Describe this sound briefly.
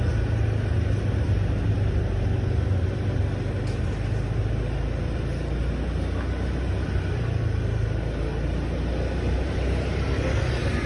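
Motorbike being ridden through slow town traffic: a steady low engine and wind rumble.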